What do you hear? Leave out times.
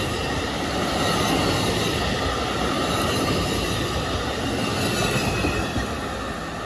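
NJ Transit ALP-45DP dual-mode locomotive, running on diesel, approaching and pulling a multilevel commuter train past at track level.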